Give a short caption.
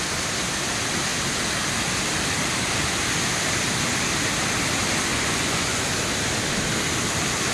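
Heavy waterfall pouring down: a steady, loud rush of water that does not let up.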